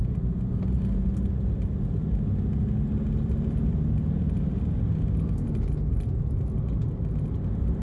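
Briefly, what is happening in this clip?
A vehicle driving along the road, its engine and tyre noise a steady low rumble, with faint small rattles and clicks over it.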